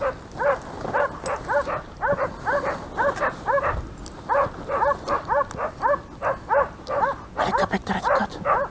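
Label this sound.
dog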